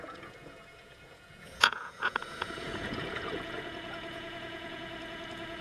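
Underwater bubbling and rushing water, as of a scuba diver's exhaled bubbles, with a faint steady hum beneath. A sharp click sounds about one and a half seconds in, followed by a smaller one.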